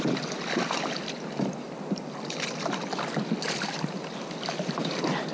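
Water splashing and sloshing at the side of a kayak as a landing net is swept through the water and a hooked fish is netted, with many small irregular splashes and knocks.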